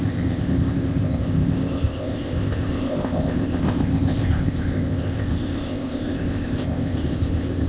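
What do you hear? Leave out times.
Double-stack intermodal freight cars of a CSX train rolling past, a steady loud rumble and rattle of steel wheels on the rails.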